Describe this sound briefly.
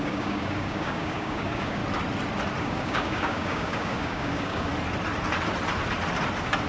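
Steady outdoor background noise.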